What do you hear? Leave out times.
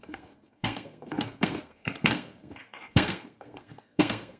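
Wooden rolling pin rolling pizza dough out on a glass-topped table, with many irregular knocks and thuds as the pin and hands strike the glass.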